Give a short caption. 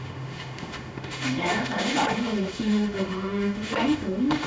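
A voice speaking faintly in the background over a steady low hum, with a couple of sharp clicks from string and leaves being handled.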